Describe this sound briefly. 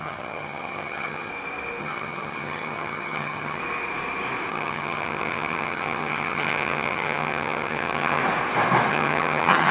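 A Metrowagonmash 81-775/776/777 "Moscow-2020" metro train pulling out of a station and accelerating, heard from inside the car by the doors.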